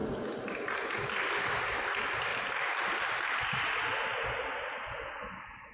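Audience applauding: a patter of many hands that swells about half a second in and fades out near the end.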